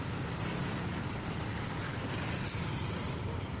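Steady road and traffic noise heard while moving in traffic: a continuous low rumble of engines and tyres with no distinct events.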